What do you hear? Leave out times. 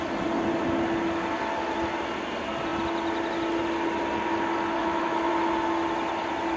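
Boeing 777-200ER's twin turbofan engines running at low taxi power: a steady hum with several high whining tones that drift slightly in pitch, and no rise in power.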